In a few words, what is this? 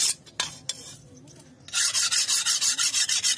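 quenching steel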